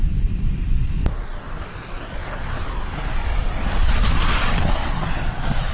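Inline speed skates rolling fast on a concrete track as the skater sweeps past close by: the hiss of the wheels swells about three and a half seconds in, then fades. A low rumble runs underneath, with a single click just over half a second in.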